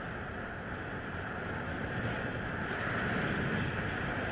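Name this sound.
wind and snow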